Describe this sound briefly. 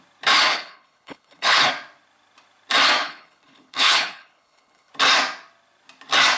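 Triangular saw file rasping through the teeth of a steel band saw blade, sharpening it.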